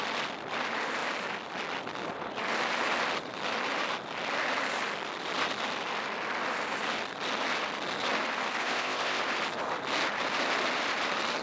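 Skis sliding and scraping over groomed snow on a downhill run, mixed with wind rushing over the camera microphone. The hiss swells and eases with the turns, then drops away sharply near the end.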